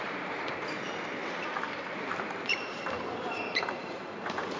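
Steady hall ambience with faint murmured voices, and a few sharp clicks of table tennis balls, two of them ringing about a second apart near the middle.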